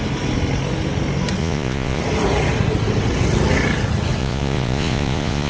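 BMW G 310 RR's single-cylinder engine idling steadily through its stock exhaust.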